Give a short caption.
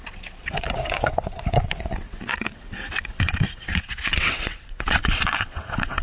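Water splashing and sloshing around a camera dipped in and out of the water beside a kayak, with irregular knocks and scrapes.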